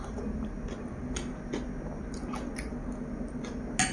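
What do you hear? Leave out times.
Close-up eating sounds: chewing, and fingers mixing and picking up chicken biryani rice from a plate, with scattered soft clicks and a few sharp ones.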